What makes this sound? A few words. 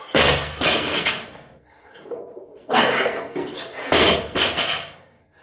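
interval timer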